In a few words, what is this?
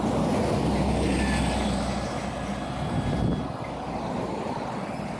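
bus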